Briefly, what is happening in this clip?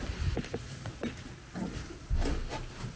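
Someone climbing a vertical ladder: a series of irregular thumps and knocks from feet and hands on the rungs.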